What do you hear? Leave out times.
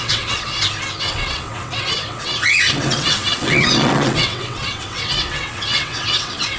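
Zebra finches calling with many short, high chirps while birds flutter their wings around the cage.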